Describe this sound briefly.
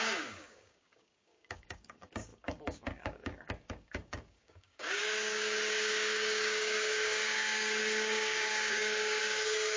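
Electric stick blender running in raw soap batter, a steady motor whine in three bursts.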